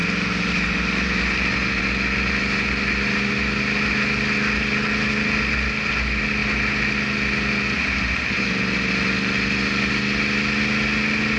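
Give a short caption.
Yamaha R1 inline-four sport bike engine under way. Its pitch sinks slowly.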